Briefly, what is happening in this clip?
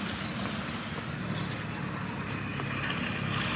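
A motor vehicle passing on a road.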